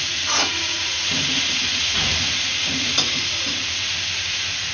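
Grated bottle gourd frying in hot ghee in a steel kadhai, a steady sizzle as it gives off its water, while it is stirred, with a couple of sharp clicks of the stirring spoon against the pan.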